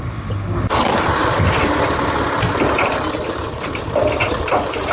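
Tipper truck's diesel engine running while its raised bed tips out a load of gravel, with a single knock about two and a half seconds in.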